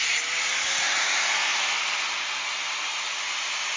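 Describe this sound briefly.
Small angle grinder with a cutting disc slicing through the steel tubes of a Triumph T300 frame's rear subframe.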